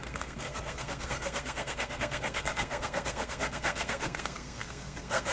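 Rapid, even back-and-forth scraping of a hand tool against a foam costume piece, with a few harder strokes near the end.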